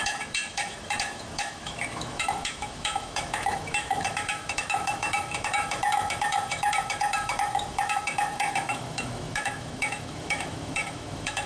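A stirrer clinking repeatedly against the inside of a large glass jar while stirring liquid, a few rapid clinks a second, each with a short glassy ring. This is hydrated lime being mixed into vinegar to neutralize it.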